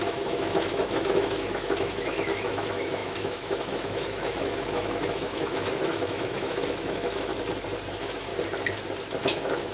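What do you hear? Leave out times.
A steady low hum, like an appliance or room tone, with a few faint small clicks.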